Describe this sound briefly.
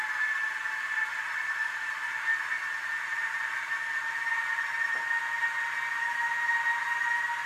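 Electric high-speed train sound from the ESU LokSound decoder in a Mehano H0 Thalys PBKA model, playing through the model's small speaker. It is a steady traction whine that rises slowly in pitch, over a hiss of running noise.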